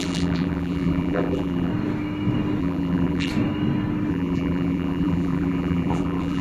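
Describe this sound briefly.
A steady mechanical hum: one constant mid-pitched tone over a low rumble, with a few faint brief clicks scattered through it.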